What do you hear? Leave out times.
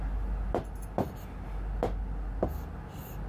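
Hand writing and drawing with a pen or marker: a dozen or so sharp, irregular taps of the tip against the writing surface, between short, scratchy strokes.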